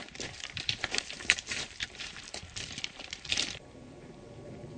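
Dense crackling and rustling handling noise at the microphone, like fabric or a hand rubbing against a handheld camera. It stops abruptly about three and a half seconds in, and only a faint steady hiss remains.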